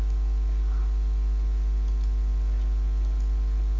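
Computer mouse clicks, four quick pairs like double-clicks, over a steady low electrical hum.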